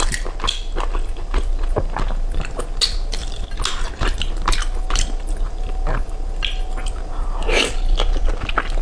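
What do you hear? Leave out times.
Close-miked mouth sounds of eating boiled whole squid: wet, irregular chewing and biting with lip-smacking clicks.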